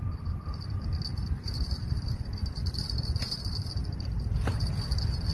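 Steady high trilling of insects over a low rumble on the microphone, with a couple of faint clicks about three and four and a half seconds in.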